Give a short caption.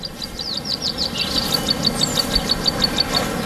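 Outdoor wildlife ambience.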